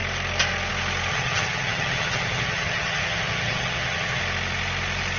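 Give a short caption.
Skid steer engine running steadily while the loader lifts a load on its pallet forks.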